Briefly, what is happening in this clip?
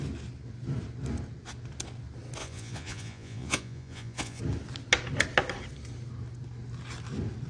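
Cardboard-and-plastic retail packaging of a trading card pack being handled and torn open: irregular crinkling and tearing, with several sharper crackles, over a steady low hum.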